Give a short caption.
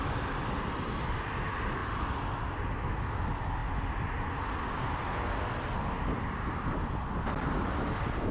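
Wind buffeting the microphone of a camera on an electric scooter moving at about 20–30 km/h, with road noise from the tyres.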